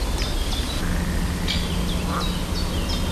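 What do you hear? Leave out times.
Songbirds singing at dawn, many short chirps and falling whistled notes, over a faint low background hum.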